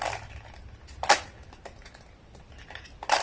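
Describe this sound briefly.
Plastic twisty puzzle cube being turned fast by hand: quick flurries of clicking and clacking turns, broken by short pauses between sequences.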